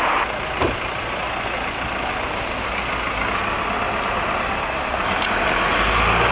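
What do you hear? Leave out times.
Steady city street noise of traffic on wet roads.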